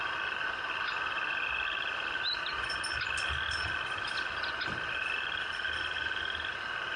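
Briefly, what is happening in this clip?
Steady chorus of small calling animals.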